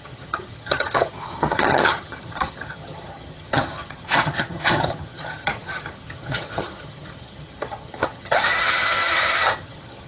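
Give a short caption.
Compact DeWalt cordless drill driver running in three short spells, backing out the screws that hold an old bathroom extractor fan.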